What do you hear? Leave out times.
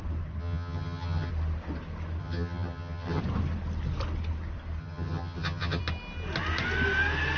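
Steady low hum of the boat's twin Mercury Verado V8 outboards idling, with knocks against the hull. A high electric whine comes and goes.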